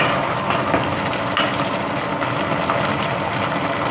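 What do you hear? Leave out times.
Chicken and onions sizzling in oil in an aluminium pot while being stirred with a spatula, the steady sizzle broken by several sharp knocks of the spatula against the pot.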